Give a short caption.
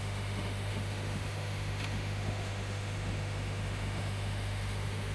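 Steady low electrical hum of bench equipment.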